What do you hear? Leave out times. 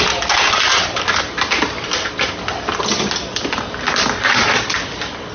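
Irregular run of quick clicks, taps and short splashy bursts from a plastic firm-tofu container being handled at the sink: its water drained off and the tofu cut with a knife inside the container.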